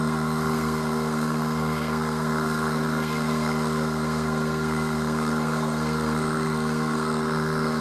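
A boat's outboard motor runs steadily at a constant speed, loud and close, as heard from aboard the moving boat.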